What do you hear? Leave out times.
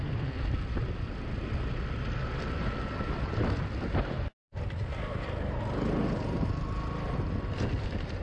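Bajaj Pulsar motorcycle's single-cylinder engine running while riding, mixed with steady wind and road noise.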